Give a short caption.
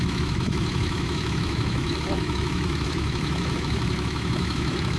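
NASA crawler-transporter's diesel engines running steadily under the load of the Mobile Launch Platform, a low, even rumble.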